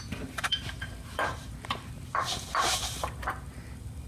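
Metal engine parts clinking and knocking as timing-belt pulleys, bolts and tensioner parts are handled by hand: a string of sharp clinks, then a short rattle about two and a half seconds in.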